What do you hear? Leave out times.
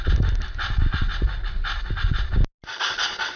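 HO-scale model of the Union Pacific 4-12-2 steam locomotive running in place on a roller stand, giving a fast, even chuffing over a low mechanical rumble with a few knocks.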